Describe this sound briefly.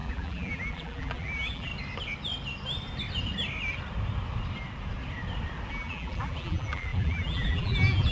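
Small birds chirping and singing throughout.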